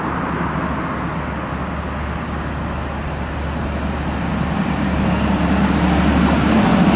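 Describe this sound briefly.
Grand Central class 180 diesel multiple unit coming into the station.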